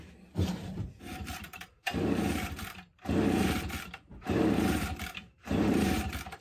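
Homelite 360 two-stroke chainsaw being pull-started: a short pull about half a second in, then four long pulls on the recoil starter, about a second each, the engine cranking over without firing because its ignition switch is still off.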